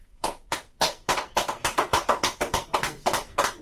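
Hand clapping from a few people, a quick, even run of claps, about four to five a second, starting about half a second in.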